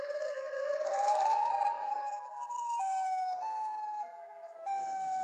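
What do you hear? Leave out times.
A siren sound.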